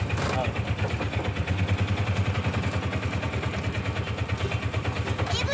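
Small engine of an auto-rickshaw running with a steady, rapid low throb, heard from inside the open cabin.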